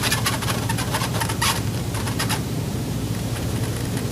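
Marker writing on a glass lightboard: a quick run of short scratchy strokes for the first two and a half seconds or so, then sparser and fainter.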